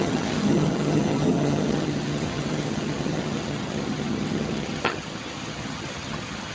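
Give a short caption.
Heavy rain pouring steadily in a thunderstorm.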